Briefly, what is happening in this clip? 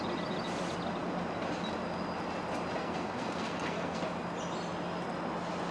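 GO Transit diesel commuter train running through a rail junction: a steady rumble with a constant hum.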